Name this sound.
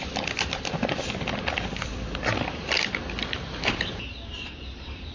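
stirring spoon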